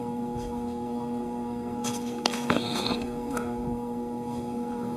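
Plastic packaging of a Lego set crinkling briefly as it is handled, a couple of seconds in, over a steady hum of several held tones.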